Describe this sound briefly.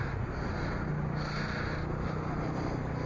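Honda CB1000R's inline-four engine running steadily at low revs.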